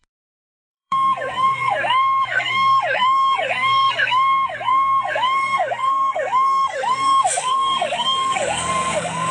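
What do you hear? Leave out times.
Two steady pager-style alert tones, one after the other.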